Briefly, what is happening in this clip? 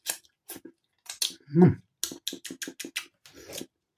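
Dry, lattice-shaped salt and vinegar potato snacks crunched while being chewed.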